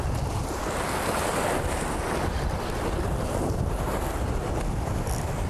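Wind buffeting the microphone with a steady low rumble, over the continuous wash of waves breaking against jetty rocks.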